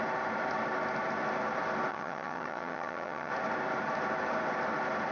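Milling machine end mill cutting hard steel on a brake caliper mount: a steady cutting noise with several fixed ringing tones through it, running without a break.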